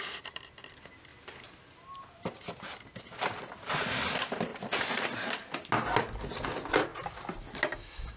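Handling noise of a plastic cassette storage box being picked up, moved and opened: rustling, with scattered clicks and a few sharper knocks and clacks toward the end.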